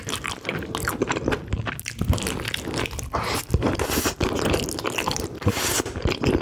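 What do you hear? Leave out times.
Close-miked eating: a person chewing and crunching spicy braised pig's feet, with dense irregular wet clicks and smacks of the mouth.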